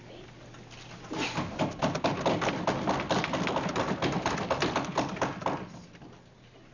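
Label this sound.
applause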